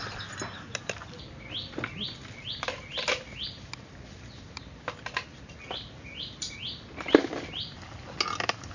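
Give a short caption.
Metal ladle and tongs knocking and scraping against a steel wok in a handful of separate clinks.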